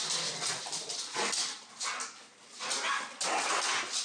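A Labrador and a collie play-fighting, barking and yipping at each other in short, irregular bursts, loudest about one and a half seconds in and again near the end.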